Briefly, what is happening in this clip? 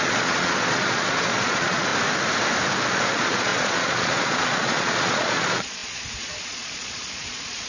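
Steady rushing of heavy water from rain-swollen waterfalls cascading over rocks and steps.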